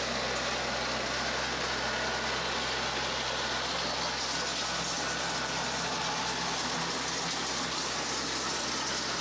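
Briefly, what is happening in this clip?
TYM compact tractor's diesel engine running steadily while pulling a steel land plane, whose blades scrape and drag loose gravel in a constant gritty rasp over the engine drone.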